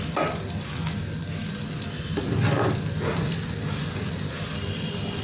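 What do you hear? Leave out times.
Paratha dough sizzling faintly on a hot oiled flat griddle (tawa), a steady light hiss as its first side cooks.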